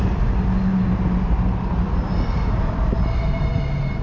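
Loud, steady rumble of city street traffic, with a high whine lasting about a second and a half near the middle.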